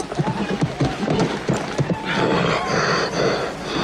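A horse's hooves clopping irregularly on the ground for the first two seconds, followed by a horse whinnying, running about a second and a half.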